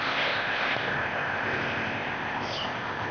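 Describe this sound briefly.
International 743XL tractor's diesel engine running steadily under load while pulling a harrow through the soil.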